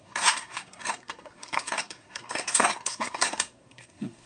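Metal sockets and hand tools clinking and rattling in a tool tray as a hand rummages through them for a socket extension, in irregular bursts of clicks that die down about three and a half seconds in.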